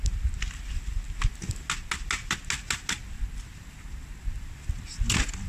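A quick run of about seven sharp clicks, some five a second, from small gear being handled at the start of a snowshoe repair, then a short rustling scrape near the end. A low rumble of wind on the microphone runs underneath.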